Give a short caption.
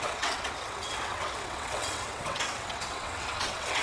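Construction-site noise: irregular sharp clanks and knocks, a few with a brief metallic ring, over a steady low machinery hum.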